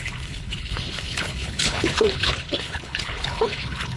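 Hands working through shallow muddy water: sloshing and trickling, with a couple of sharper splashes about two seconds in.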